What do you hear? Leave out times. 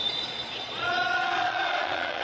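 Indoor volleyball match in a gym hall: ball hits and play on the court, with players and spectators shouting and chanting in loud swells.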